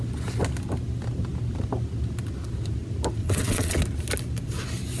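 Pages of a large picture book being handled and turned on a desk: faint paper rustles and small clicks, with two sharp knocks close together about three and a half seconds in, over a low steady room hum.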